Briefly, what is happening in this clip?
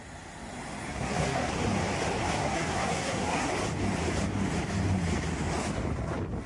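Two coupled Class 220 Voyager diesel multiple units passing through a station at speed without stopping.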